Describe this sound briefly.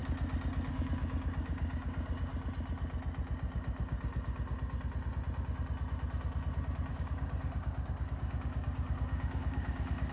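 Diesel engine of a công nông farm truck carrying a full load of soil, running with a fast, even chugging.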